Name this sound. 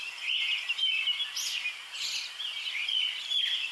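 bird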